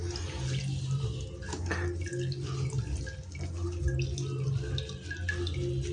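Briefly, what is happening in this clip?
Water dripping and trickling from handfuls of boiled cassava leaves as they are squeezed out by hand over a woven bamboo tray, in irregular drips and little runs.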